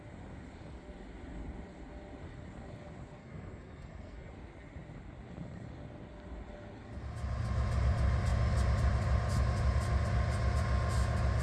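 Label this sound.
freight train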